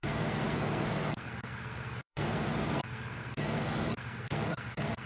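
Steady car engine and road noise, a low hum with hiss, broken by abrupt cuts and one brief moment of total silence about two seconds in.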